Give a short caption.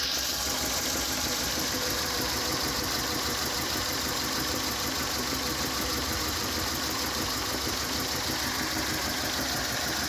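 Fiat Grande Punto petrol engine idling roughly and misfiring, with an uneven puffing at the tailpipe.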